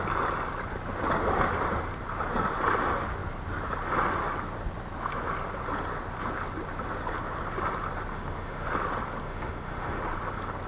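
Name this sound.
waves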